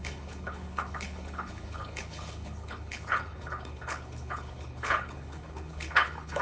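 Alaskan malamute licking and lapping up yogurt: irregular wet smacks and licks, with a few louder ones in the second half.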